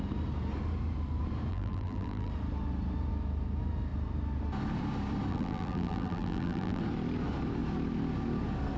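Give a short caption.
CF Moto X10 ATV's V-twin engine running under way on a trail ride, its revs rising and falling.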